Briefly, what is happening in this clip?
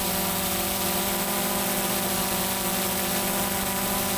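Multirotor camera drone's motors and propellers humming, picked up by the camera it carries.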